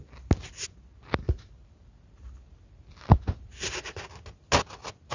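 A few light, scattered clicks and taps, with a short scratchy rustle a little after the middle.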